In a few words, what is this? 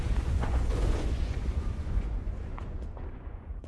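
boom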